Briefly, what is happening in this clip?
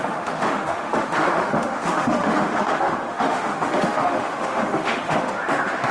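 Hail pelting the street, parked cars and roofs: a loud, dense clatter of countless small impacts with a few sharper cracks standing out.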